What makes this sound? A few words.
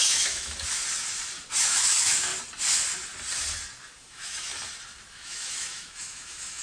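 servo motor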